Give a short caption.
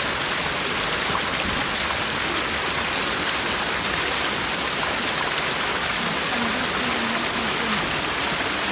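A stone fountain's spout pouring steadily into its basin, with water spilling over the basin's rim: a continuous, even splashing.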